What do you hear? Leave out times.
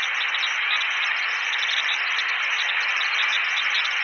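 A steady, even hiss like static, strongest in the upper middle range and without any deep rumble.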